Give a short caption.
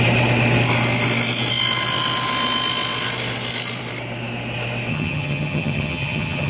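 Table saw running with a steady motor hum and blade whine, its blade cutting spline slots into the corners of a mitered wooden picture frame pushed through on a 45-degree jig, one pass at a time.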